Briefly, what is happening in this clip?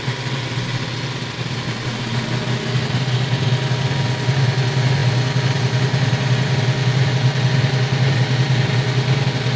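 Tacklife S10 Pro robot vacuum running with a steady motor hum and hiss as it drives across the floor toward its charging dock.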